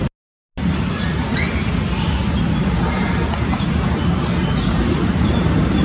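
Steady outdoor background rumble with a few brief, high bird-like chirps scattered through it. The sound drops out to total silence for about half a second near the start.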